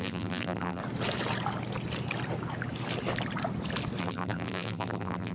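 Wet mangrove mudflat ambience: many small scattered clicks and pops over a steady low hum.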